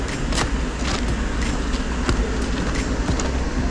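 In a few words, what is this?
footsteps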